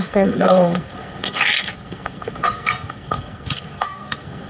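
Metal spoon stirring chili sauce in a stainless steel bowl: a short scrape, then a run of sharp clinks against the bowl, one about four seconds in ringing briefly. A voice is heard in the first second.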